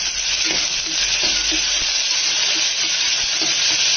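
Chopped onions sizzling in hot oil in a pressure cooker pot. A metal spoon stirs them, its strokes against the pot coming about two or three times a second over the steady frying hiss.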